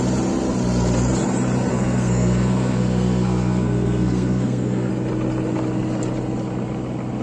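Hitachi Zaxis 19U mini excavator's diesel engine running steadily as the hydraulics lift and swing a loaded bucket of sand, the level easing slightly near the end.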